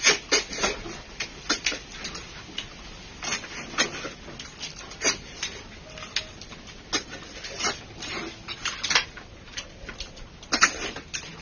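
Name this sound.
eating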